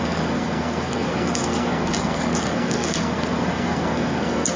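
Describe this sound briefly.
Sealed plastic bag of Yu-Gi-Oh cards crinkling and crackling in scattered short spells as it is worked at, a tough bag to tear open, over a steady low hum.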